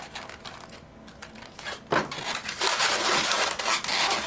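Inflated latex balloons of a twisted balloon sculpture rubbing and squeaking against each other and against hands as the figure is gripped and adjusted. It is quieter at first, with a sharp squeak about two seconds in, then a dense run of rubbing and squeaking near the end.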